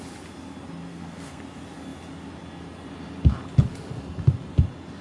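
A hand patting a cat's back: four dull, low thumps in uneven succession about three and a half seconds in, over a steady low hum.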